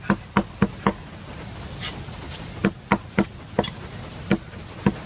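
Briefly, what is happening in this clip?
A knife chopping on a wooden board.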